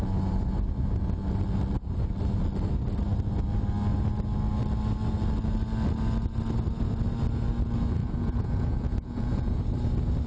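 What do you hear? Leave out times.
Aprilia RS 125's two-stroke single-cylinder engine running at a steady cruise, heard from on the bike under heavy wind buffeting on the microphone.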